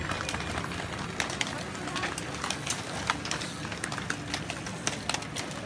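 A pack of road cyclists setting off from a mass start: a run of many sharp, irregular clicks as cycling shoes clip into pedals and bikes roll off, over voices in the crowd.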